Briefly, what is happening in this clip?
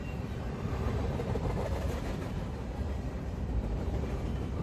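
Freight train cars rolling steadily past: a continuous rumble with the clickety-clack of wheels over rail joints, and scattered clicks.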